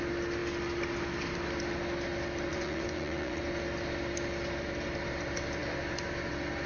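Two-ram aluminium can baling press running: a steady machine hum with one strong held tone, and a few faint clicks over it.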